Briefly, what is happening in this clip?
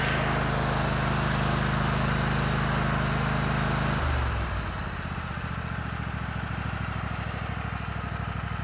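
Kohler Command 25 V-twin engine running with the puffing noise of a blown head gasket at its right cylinder.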